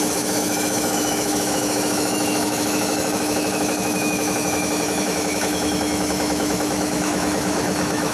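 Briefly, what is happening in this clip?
Samsung Eco Bubble WF70F5E2W2X washing machine drum slowing down from its 1200 rpm final spin: a whine falling slowly in pitch over a steady hum, growing quieter.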